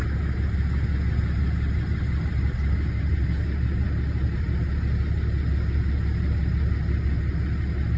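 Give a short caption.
A steady low rumble with no clear pitch, even in loudness throughout.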